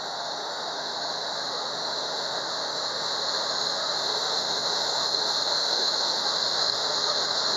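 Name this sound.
flail mower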